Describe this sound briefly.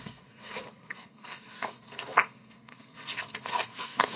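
Paper pages of a large illustrated book being turned by hand: a run of rustles and flaps.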